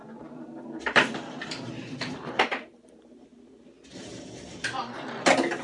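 Foosball game in play: sharp knocks as the ball is struck by the plastic players and hits the table's sides, several times, with a short lull about halfway through.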